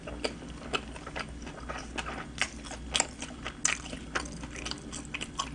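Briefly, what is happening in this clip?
Close-up eating sounds of a Subway flatbread sandwich being bitten and chewed: many small wet mouth clicks throughout, with a few louder, noisier bursts.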